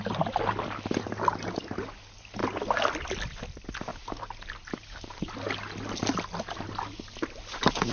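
Paddling a 10-foot Pelican kayak: irregular paddle strokes swishing and splashing in the water, with scattered sharp knocks and clicks against the hull, loudest near the end.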